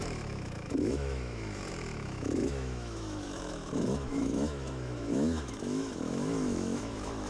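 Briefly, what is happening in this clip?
Dirt bike engine revving up and dropping back again and again as it is ridden over a rough trail.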